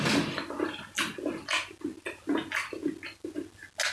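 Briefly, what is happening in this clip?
A person eating close to the microphone: irregular wet smacks, clicks and chewing as a piece of fried meat held in the fingers is bitten and chewed.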